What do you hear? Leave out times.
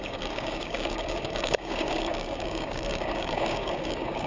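Trek Rumblefish full-suspension mountain bike rolling fast downhill on a dirt trail: steady rushing noise from tyres, rattling bike and wind on the microphone.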